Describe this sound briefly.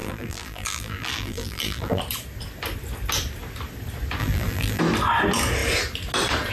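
Metal spoons clicking and scraping against ceramic bowls at a meal.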